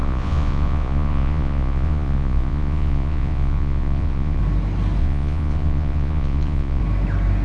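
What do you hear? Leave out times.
Z-class tram running, heard from inside the cabin.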